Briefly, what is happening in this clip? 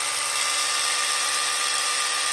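Milwaukee 2715 cordless brushless SDS Plus rotary hammer running in the air with no load, a steady high whine.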